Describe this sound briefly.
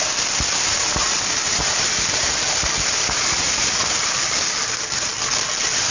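Tap water running hard into a stainless steel sink and a plastic bowl as boiled chicken pieces are rinsed by hand.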